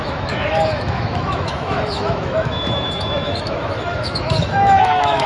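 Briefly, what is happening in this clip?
Volleyball play in a large echoing hall: sharp smacks of volleyballs being hit and bouncing on the court floor, with players and spectators shouting in bursts and a few short referee whistle blasts.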